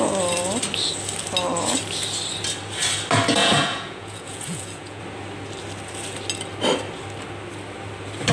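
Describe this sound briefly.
Fries being tipped out of a perforated fryer basket onto a paper-lined plate: clattering knocks of the basket against the plate and cookware.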